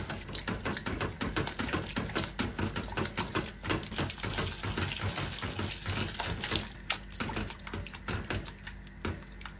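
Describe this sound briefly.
Water poured in a steady stream into a stainless steel pot of fried mushrooms and flour roux.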